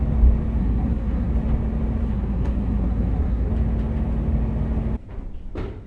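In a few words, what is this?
drone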